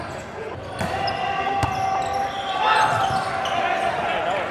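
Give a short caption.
Volleyball being hit and bouncing during play, a few sharp smacks.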